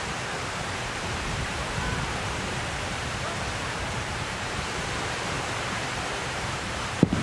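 Small waves washing onto a sandy beach: a steady surf hiss, with one brief knock about seven seconds in.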